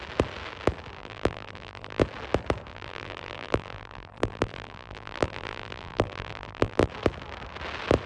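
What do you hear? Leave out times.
1.3G display fireworks going off.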